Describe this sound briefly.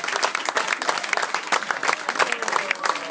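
Audience applauding steadily, a dense patter of many hands clapping, with voices in the crowd underneath.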